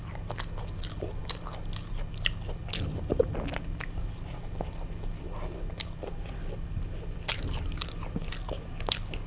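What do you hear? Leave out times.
Close-miked mouth sounds of eating soft khichuri and fried fritters by hand: a steady run of wet clicks and smacks of chewing.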